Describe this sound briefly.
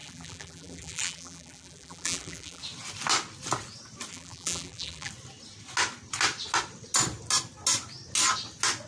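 Ladle knocking and scraping against a metal wok as chicken and sliced banana heart are stirred in broth.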